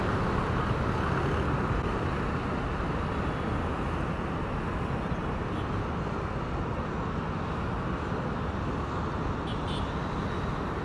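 Jet engines of a Boeing 737 airliner at takeoff thrust during the takeoff run and climb-out: a steady, even engine noise that eases slightly as the aircraft climbs away.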